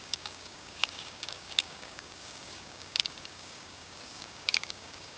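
Knife blade drawn across an Opinel natural sharpening stone used wet: short, light scrapes and clicks at irregular intervals, with a quick cluster near the end.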